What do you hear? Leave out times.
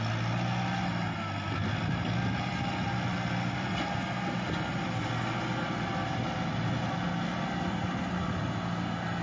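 Kubota M6040 tractor's diesel engine working as it pushes soil and brush with its front blade while dragging a disc harrow.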